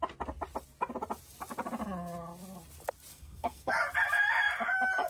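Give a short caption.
Chickens clucking and calling.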